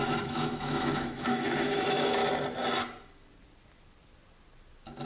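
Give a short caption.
Hand file drawn across the steel tubing of a welded machine table, with the clip-on microphone held right against it.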